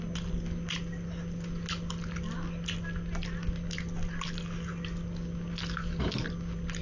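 Close-up eating sounds: chewing with wet mouth clicks and lip smacks, coming irregularly several times a second, over a steady low hum.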